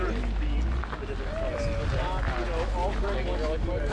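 Several people talking nearby, with a steady low rumble underneath.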